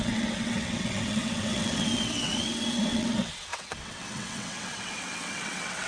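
Power drill driving screws up into a plywood shelf from underneath, running in two long steady runs, the second quieter than the first.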